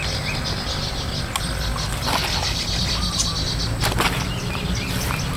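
Outdoor ambience with faint chirping of birds and insects over a steady low rumble, broken by a few sharp clicks and rustles from handling a fish in a landing net during unhooking.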